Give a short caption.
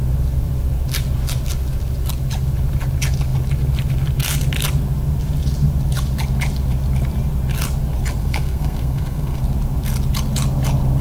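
European badger chewing a prawn cracker.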